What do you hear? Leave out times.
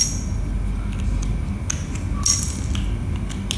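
Plastic Lego bricks clicking and snapping as they are pulled apart and handled, with small pieces clattering onto a tiled floor. The clicks come irregularly, one at a time or in quick clusters.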